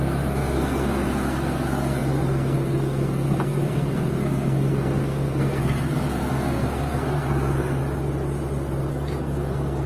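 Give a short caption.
Large diesel engine running steadily.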